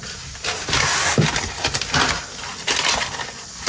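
A few separate light taps and clicks from cash being handled: coins and banknotes being counted and put into paper budget envelopes.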